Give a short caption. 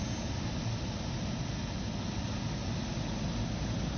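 Small homemade turbojet running on a ground test, exhausting through a welded turboshaft turbine housing with a new exhaust bleed pipe.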